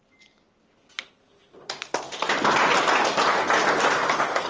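A small group clapping, starting about two seconds in after a quiet stretch with a single click.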